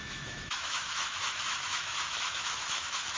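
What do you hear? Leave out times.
Harsh noise from an improvised experimental soundscape, a dense hiss with a fast pulsing.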